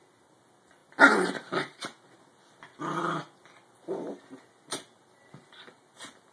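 Small dogs growling in play while tugging at a toy, in loud bouts starting about a second in, followed by several shorter, sharper sounds near the end.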